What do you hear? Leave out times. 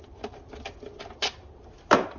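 Plastic engine cover being unfastened and lifted off a 3.5 V6: irregular clicks, taps and rattles, with a few sharper knocks scattered among them.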